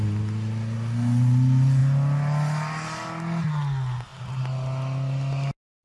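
Rally car engine accelerating hard away along the stage, the revs climbing and dropping back at each gear change. Near the end the sound cuts off abruptly, and fainter outdoor sound follows.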